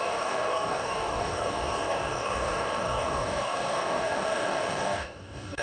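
Granite edge-grinding machine's water-cooled abrasive wheel grinding along the edge of a black granite slab: a steady, high grinding whine with several held tones, dipping briefly about five seconds in.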